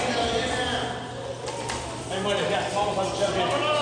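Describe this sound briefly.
Voices of people shouting and talking in an echoing hall, over a faint steady low hum.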